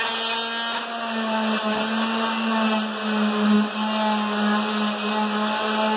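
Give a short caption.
Electric palm sander (orbital finishing sander) running steadily as it sands a small piece of wood.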